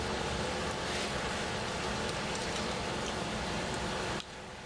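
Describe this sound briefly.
Steady whirring room noise, with a few faint clicks from a Lee hand priming tool as a .223 case is fitted into its shell holder and the lever is squeezed to seat a primer.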